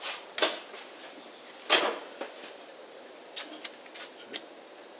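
A scatter of short, sharp clicks and knocks, the loudest about two seconds in, from the model cannon and gear being handled on a wooden bench.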